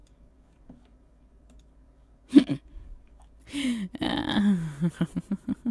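A few faint mouse clicks over a low hum. About two seconds in, a woman gasps sharply, then lets out a long falling groan that breaks into a run of short quick laughs, a dismayed reaction.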